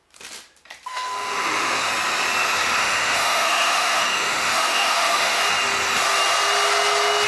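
Raven cordless stick vacuum cleaner switched on about a second in, its motor rising in pitch as it spins up, then running steadily with a constant whine.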